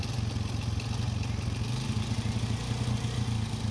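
Large bus engine running steadily, a low even hum that neither rises nor falls.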